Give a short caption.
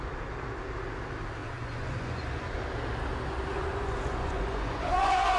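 Steady low rumble of vehicles on a street.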